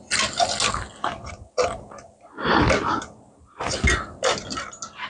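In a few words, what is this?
hand tools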